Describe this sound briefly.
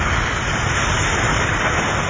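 Roar of a huge breaking ocean wave and its whitewater: a dense rushing noise with a deep rumble.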